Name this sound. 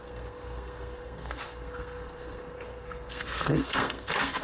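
paper pages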